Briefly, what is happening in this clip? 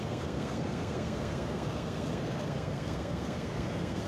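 A vehicle driving through deep floodwater: the low, steady rumble of its engine mixed with water sloshing and splashing around the wheels.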